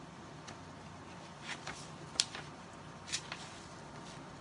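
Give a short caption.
Paper quilt-pattern booklet being handled and its pages turned: a few short crisp rustles.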